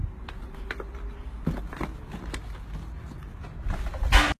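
Footsteps with scattered small clicks and knocks, as someone moves slowly over a rubble-strewn floor. A brief, louder rustle comes near the end and cuts off abruptly.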